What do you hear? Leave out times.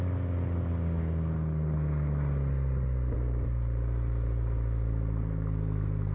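Volkswagen Touran 1.4 TSI four-cylinder petrol engine heard at the tailpipes through a 60 mm straight-through full exhaust while driving.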